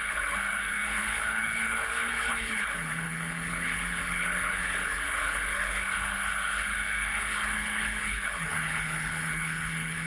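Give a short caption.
BMW 318is rally car's four-cylinder engine running hard at speed on a tarmac stage, heard from a bonnet-mounted camera. The revs drop and climb back up several times as the car lifts off and accelerates between corners.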